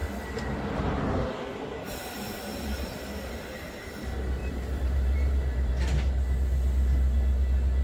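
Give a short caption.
Stainless-steel bilevel commuter coaches of a Metra train rolling past close by: steady wheel-on-rail noise with a heavy low rumble, a thin steady squeal and occasional clicks.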